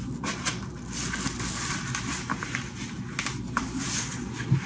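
Hook-and-loop (Velcro) fastening of a manual blood pressure cuff crackling as the cuff is wrapped and pressed closed around an upper arm, with short rustles and clicks of handling.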